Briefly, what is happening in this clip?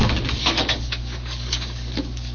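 Papers, a notebook and a pen being set down and handled on a table: a few sharp knocks and rustles.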